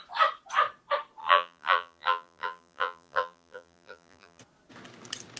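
Laughter: a long run of short ha's, about two or three a second, that fades away over four seconds or so. Quick, light clicks start near the end.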